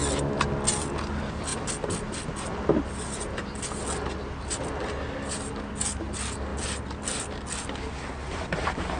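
Tyre dressing being rubbed over a scooter's rubber tyre in repeated short strokes, mixed with brief hissing squirts from a trigger spray bottle.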